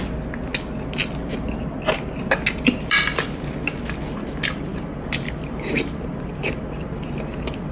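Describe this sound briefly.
Close-miked eating: chewing of misua noodle soup, broken by short clicks of a metal spoon scraping and knocking on a glass dish at irregular intervals. A faint steady hum runs underneath.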